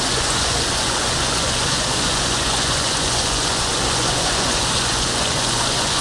Orléans, fontaine Place albert 1er
Fontaine Place Albert 1er, Orléans (45-France)
France, 6 May 2011